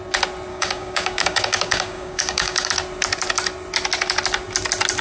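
A4Tech Bloody B2278 gaming keyboard being typed on fast: rapid clicking keystrokes in three runs with brief pauses between them.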